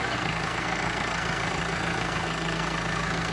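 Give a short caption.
Escorts Digmax II backhoe loader's diesel engine running steadily as the machine moves about.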